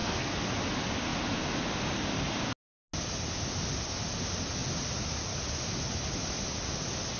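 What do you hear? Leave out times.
Whitewater river rapids rushing steadily over rock, a dense unbroken roar of water.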